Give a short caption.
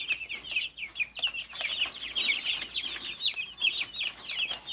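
A flock of young chicks peeping continuously, many short, high-pitched cheeps overlapping.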